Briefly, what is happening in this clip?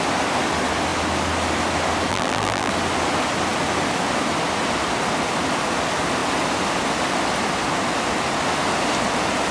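Mill River in flood: fast floodwater rushing through woodland around tree trunks and debris, a steady loud wash of water noise.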